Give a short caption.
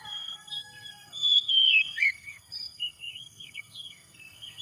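Oriental magpie-robin singing.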